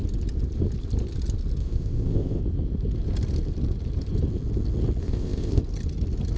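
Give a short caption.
Mountain bike riding down a dirt fire road: a steady low rumble of wind buffeting the microphone and tyres rolling on the trail, with scattered clicks and rattles from the bike.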